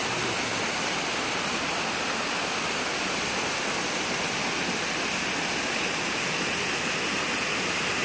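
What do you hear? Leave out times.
Waterfall spilling in thin streams down a steep rock face: a steady, even rush of falling and splashing water.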